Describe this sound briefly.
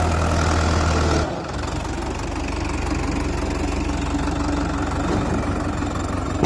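Diesel farm tractor engine running steadily.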